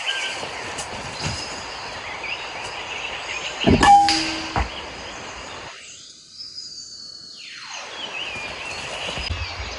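A single shot from a PCP air rifle about three and a half seconds in: a sharp crack with a short ring after it. Faint bird chirps sound in the background.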